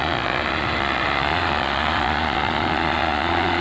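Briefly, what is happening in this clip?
Massey Ferguson 385 4x4 tractor's four-cylinder diesel engine running steadily under load as it drags a rear land-levelling blade through loose soil.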